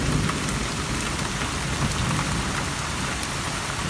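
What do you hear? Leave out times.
Steady rain falling, with scattered single drops ticking sharply over an even hiss and a low steady rumble underneath.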